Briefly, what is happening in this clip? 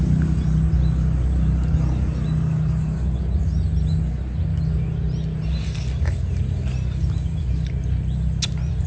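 Outdoor ambience.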